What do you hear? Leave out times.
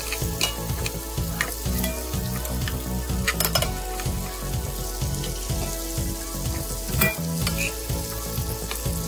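Steaks and garlic sizzling steadily in hot fat in a nonstick frying pan, with a metal spoon clinking and scraping against the pan at irregular moments as the fat is basted over the meat.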